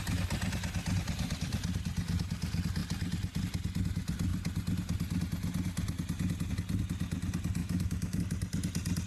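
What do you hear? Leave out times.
Ducati 748 SPS's 90-degree V-twin engine idling steadily with the bike standing still.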